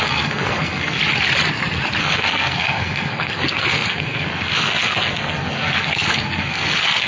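Feet wading through ankle-deep seawater, with splashing swishes about every few seconds over a steady low rumble.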